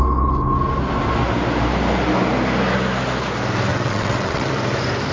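Street traffic noise with a motor scooter's engine running past, a steady hiss over a low engine hum. A steady high tone ends about a second in.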